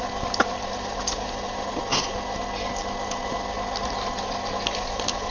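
A few faint clicks and scrapes of a plastic spoon working rice in a cardboard food box, over a steady low hum of room tone.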